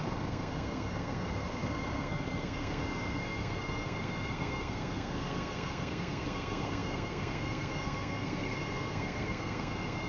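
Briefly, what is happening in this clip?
Helicopter in flight: a steady drone of engine and rotor with a thin, steady high whine over it.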